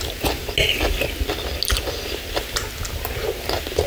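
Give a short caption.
Close-miked chewing of a crunchy leafy-green salad: irregular, sharp crunches and wet clicks as mouthfuls of lettuce and greens are bitten and chewed.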